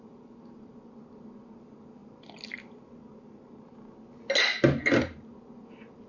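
Black measuring cups and spoons clattering on a wooden table as they are set down: a quick cluster of clacks about four and a half seconds in, the loudest sound here. A faint low hum runs underneath.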